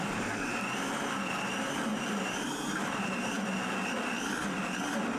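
Blender running loud on a thick raw ice-cream base of soaked cashews and coconut meat, its motor whine wavering up and down in pitch as the dense mixture churns.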